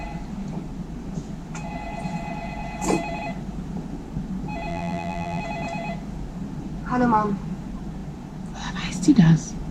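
A telephone ringing on a film's soundtrack, played through a TV and heard faintly across a small room: a trilling ring lasting about a second and a half, repeated twice after the tail of an earlier ring, with a pause of about a second between rings.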